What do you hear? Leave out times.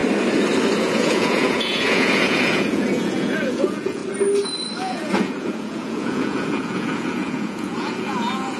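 Road traffic on a hairpin bend: a bus engine running as the bus rounds the curve.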